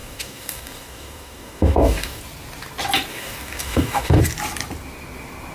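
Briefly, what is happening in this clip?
Handling knocks on a concrete floor as a metal varnish tin and a wooden drawer are set down and moved.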